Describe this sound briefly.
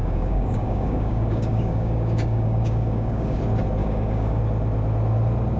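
Heavy farm-vehicle diesel engine running steadily under way.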